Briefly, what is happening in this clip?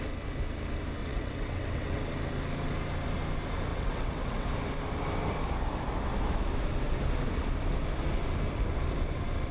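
Suzuki GSX-8S parallel-twin motorcycle engine running under way, its pitch rising and falling as the bike speeds up and slows down, over a steady rush of wind. The engine is new and being run in.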